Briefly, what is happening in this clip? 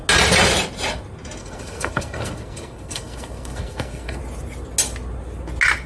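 Cookware handling.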